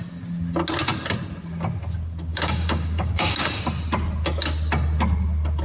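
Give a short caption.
A wrench clicking and clinking on metal at irregular intervals as the steel brake line fitting is loosened from the flexible brake hose at its bracket.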